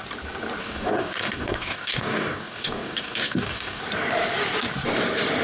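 Small sharp clicks and soft scraping of a hard plastic charger housing being handled as its circuit board is slid out of the case.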